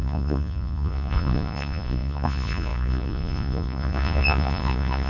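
Low steady rumble of a boat drifting at sea, with light water and wind noise and a few faint scattered ticks and knocks.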